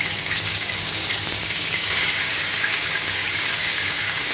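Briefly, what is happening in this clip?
Marinated chicken pieces sizzling in hot oil in a nonstick frying pan.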